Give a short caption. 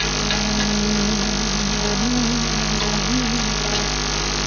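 A low steady hum under faint held tones.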